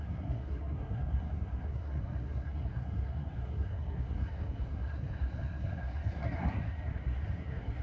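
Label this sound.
freight train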